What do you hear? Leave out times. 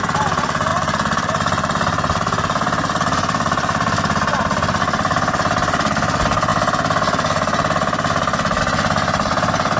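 Small engine of a walk-behind tiller running steadily as it cuts a furrow through soil.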